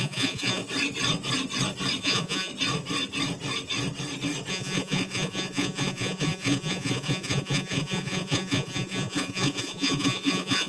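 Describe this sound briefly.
Abrasive on a guided-rod knife sharpener rubbing along the edge of a steel kitchen knife in a steady run of quick back-and-forth strokes, a dry rasping.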